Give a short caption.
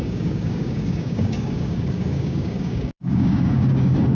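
Steady low rumble and hum of supermarket background noise.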